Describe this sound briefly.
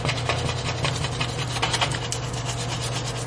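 Handheld blade scraper rasping across a glass-ceramic cooktop in repeated strokes, scraping off caked-on food.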